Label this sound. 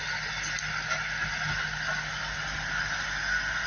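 tractor engine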